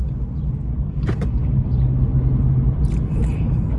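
Close-up chewing and mouth sounds of someone eating with a plastic fork, with a click about a second in and a few small smacks near the end, over a steady low hum in the car cabin.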